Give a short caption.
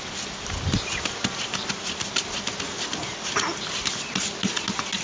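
Hands working sticky bread dough into balls.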